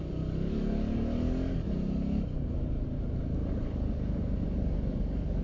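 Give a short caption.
Ducati Hypermotard's L-twin engine under way, its pitch climbing and falling again and again as the throttle opens and closes through the bends and gear changes.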